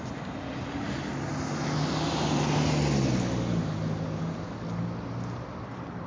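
A car driving past, its engine hum and tyre noise swelling to a peak about two and a half seconds in, dropping slightly in pitch and then fading away.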